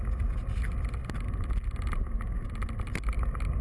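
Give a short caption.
Mountain bike riding over a rough gravel and dirt track, with heavy wind rumble on the microphone and a steady run of small knocks and rattles from the bumps.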